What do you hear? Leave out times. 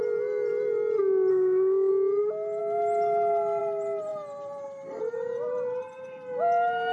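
Two wolves howling together in long, overlapping howls, one voice lower and steady, the other higher and wavering.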